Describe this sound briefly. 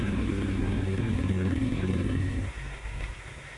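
Moto Guzzi Stelvio's transverse V-twin engine running steadily under light throttle over rough gravel.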